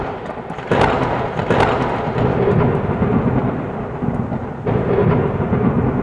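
Thunderstorm: sharp cracks of thunder near the start, about half a second in and about one and a half seconds in, then continuous rumbling with rain.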